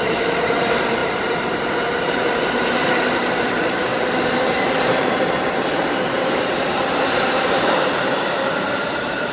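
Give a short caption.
R68 subway train accelerating out of the station: traction motors whining with a slowly rising pitch over wheel rumble, with a few sharp clicks along the way.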